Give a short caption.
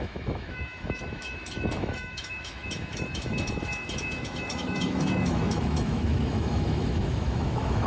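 Freight train rumbling away past the grade crossing.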